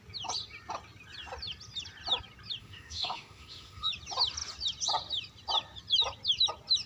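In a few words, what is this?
chicken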